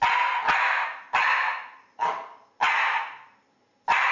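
A Coton de Tuléar barking six times in short, sharp single barks at an uneven pace, counting out the letter shown to her on a card, which looks like an F, the sixth letter.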